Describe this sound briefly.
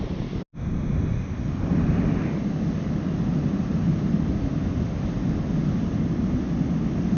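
Surf breaking and washing over a rocky, sandy shore, with wind buffeting the microphone.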